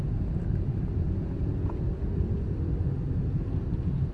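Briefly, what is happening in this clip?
Steady low rumble of a Suzuki Ertiga's engine and tyres, heard from inside its cabin while it drives.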